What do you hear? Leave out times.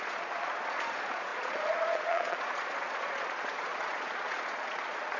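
Sustained applause from a large audience in a big hall.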